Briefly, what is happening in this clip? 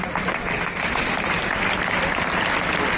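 Audience applauding.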